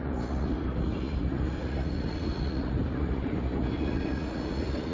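Push-pull regional passenger train's coaches rolling past alongside the platform, a steady rumble of wheels on rail with a faint high-pitched squeal of the wheels.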